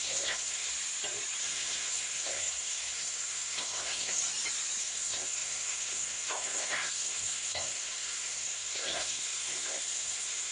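Potatoes, egg and green chillies sizzling in a frying pan, with a spatula stirring and scraping about once a second. The sound drops out briefly near the end.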